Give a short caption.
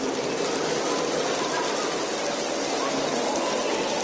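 Steady hiss-like ambience of a large stone hall, with faint distant voices echoing.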